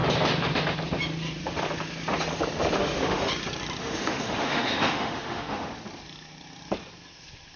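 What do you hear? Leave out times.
Motor rickshaw driving across a steel truss bridge.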